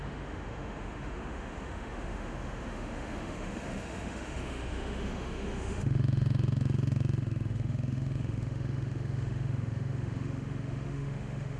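Street traffic noise, then from about six seconds in a car engine idling with a steady low hum close by.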